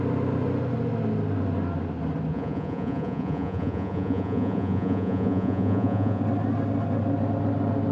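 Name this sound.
car engine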